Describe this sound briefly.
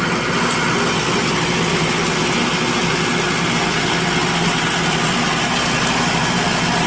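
Engine of a truck-mounted crane running steadily to power a hydraulic earth auger.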